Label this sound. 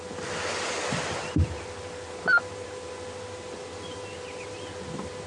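birds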